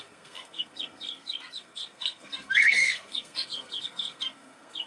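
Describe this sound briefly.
Ducklings peeping.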